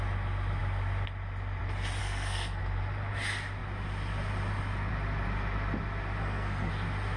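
A heavy engine running steadily with a low rumble, with two short hisses of compressed air about two and three and a half seconds in.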